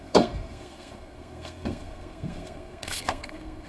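Handling knocks: one sharp clunk about a third of a second in, then a few lighter knocks and a brief scrape near the end, as tools and the camera are moved about.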